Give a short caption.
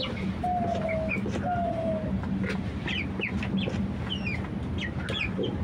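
Broiler chickens calling and clucking.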